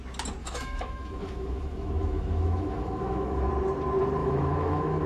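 Hankai Tramway Mo 161-series tram running, with the steady hum of its nose-suspended traction motors over a low rumble. There are a few sharp clicks about a second in, and the sound grows louder from about two seconds in.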